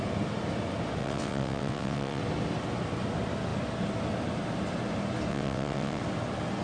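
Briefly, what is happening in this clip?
Minneapolis Blower Door Model 3 fan running steadily at about 1,290 cfm, depressurizing the house to about −47 Pa during the test. It is an even, unbroken rush of air with a low hum.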